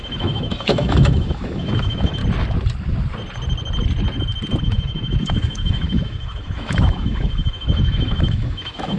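Wind buffeting the microphone and water slapping against a small fishing boat's hull, an uneven low rumble with occasional knocks. A thin, steady high tone sounds underneath, with a few short gaps.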